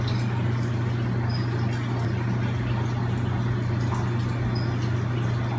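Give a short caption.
A steady low hum, with faint scattered wet clicks and smacks from a tegu lizard feeding from a plate.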